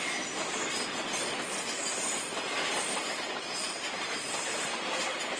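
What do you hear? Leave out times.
A JR Freight container train's wagons rolling steadily past at speed, wheels clattering irregularly over rail joints and points, with an intermittent thin high-pitched squeal from the wheels.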